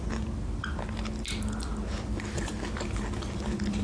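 Close-up chewing of a mouthful of sushi, with wet mouth sounds and a few sharp crunchy clicks, the loudest about one and a half seconds in.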